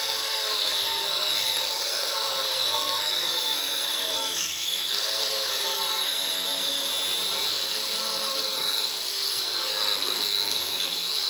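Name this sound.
angle grinder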